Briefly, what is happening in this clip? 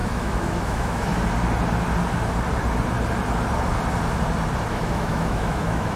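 Steady low rumble of city traffic, with a faint engine hum running through it.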